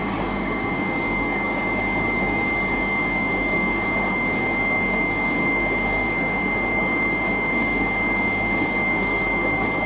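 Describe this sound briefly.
Steady mechanical hum with a constant high-pitched whine.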